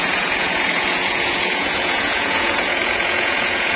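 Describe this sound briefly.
Band sawmill running steadily: a continuous mechanical drone with several held, even tones and no change in load.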